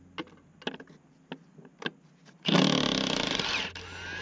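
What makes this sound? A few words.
impact wrench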